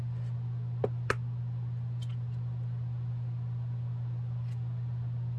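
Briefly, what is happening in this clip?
Eggs being cracked on the rim of a nonstick frying pan.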